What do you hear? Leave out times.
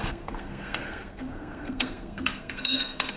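Steel parts and hand tools clinking and scraping against a milling-machine vise as its jaw hardware is worked on by hand: a run of irregular sharp metal clinks.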